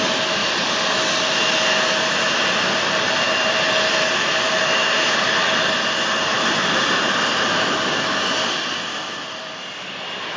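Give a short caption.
Embraer E190's twin turbofan engines running at taxi power as the jet rolls slowly past: a steady jet whine with a high, even tone.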